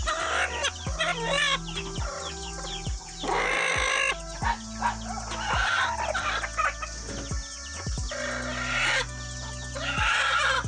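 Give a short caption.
Nattu kozhi (native country) hens clucking and squawking in irregular loud bursts, disturbed as they are lifted off their nest boxes. A rooster crows among them.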